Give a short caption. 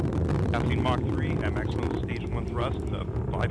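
Steady low rumble of the Minotaur IV's first-stage solid rocket motor burning in flight.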